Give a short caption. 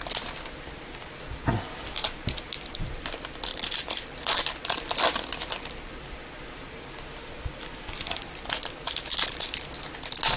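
Foil wrappers of Panini Donruss Optic basketball card packs crinkling and tearing as they are opened by hand, in irregular bursts of crackling.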